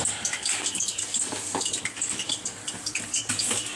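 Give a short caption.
Irregular clinks and taps of a spoon against steel bowls and a plastic spice jar while dried chilli powder is spooned out, over a low steady hum.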